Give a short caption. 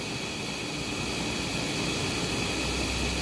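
Vacuum cleaner running right at the microphone while its nozzle works over car upholstery.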